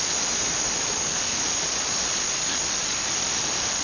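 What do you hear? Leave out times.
Electric chipping hammer with a chisel bit chipping glued-down wood flooring off the concrete subfloor: a harsh, steady hammering noise with a high whine.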